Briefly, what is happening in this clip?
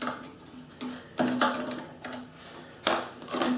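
Sharp metal clicks and clinks, about a dozen at irregular intervals.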